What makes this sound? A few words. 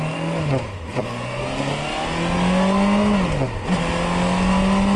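motorcycle engine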